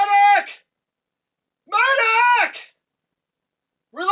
Speech > Solo speech
Complete Battlefields Vocal Sounds 1
Here is 1 of the complete set of soldiers yelling. This has some non uploaded sounds. Thought it might be easier for the consumer. Hope this helps with all your projects. If need a certain sound just reach out!
Scream, Battle, Vocal, War, Combat, Chatter, Army